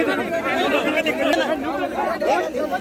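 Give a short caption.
A crowd of people talking over one another, several voices at once in a steady babble with no single clear speaker.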